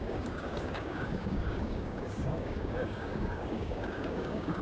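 Wind blowing across the microphone: a steady low noise.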